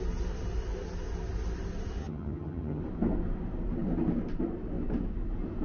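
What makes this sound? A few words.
shower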